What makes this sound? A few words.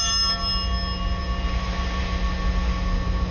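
altar bell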